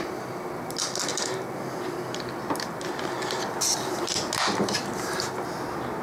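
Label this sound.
air rifle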